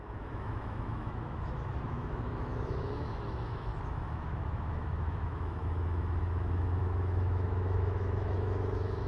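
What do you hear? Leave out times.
Low, steady rumble of an engine running, shifting slightly in pitch a few times.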